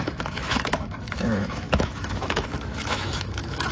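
Rustling, crinkling and small clicks of a Pokémon card booster box's packaging being handled and opened.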